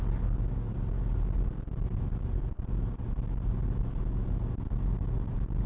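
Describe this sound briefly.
1973 Chrysler Newport's 400 cubic-inch big-block V8 cruising at a steady highway speed, near 2700 rpm, with road noise: an even, unbroken drone.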